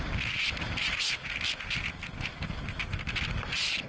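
Rustling and scraping of someone moving quickly through dry, tall grass, in irregular bursts about twice a second, over a low rumble of wind on the microphone.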